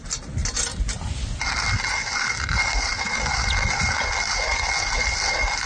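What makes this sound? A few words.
mechanism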